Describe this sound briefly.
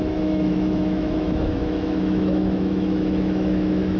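Tigercat forestry machine's diesel engine and hydraulics running steadily.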